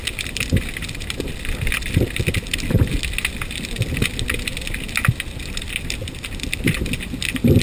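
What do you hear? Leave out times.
Underwater sound heard through a GoPro's waterproof housing during a breath-hold dive: a muffled water background with irregular low thumps and scattered sharp clicks.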